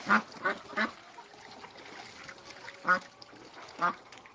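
Domestic ducks quacking: a quick run of three quacks at the start, then two single quacks about a second apart near the end.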